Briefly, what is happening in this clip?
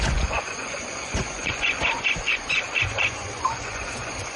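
Forest ambience of birds chirping and calling over a steady high tone.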